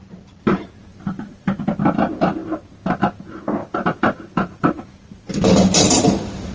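Tailor's scissors snipping through folded fabric: a run of short cuts, about two or three a second. Near the end, a louder rustle of the cut fabric being slid across the table.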